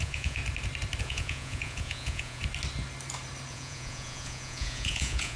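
Typing on a computer keyboard: a quick run of keystrokes for about two and a half seconds, a pause, then a few more keystrokes near the end.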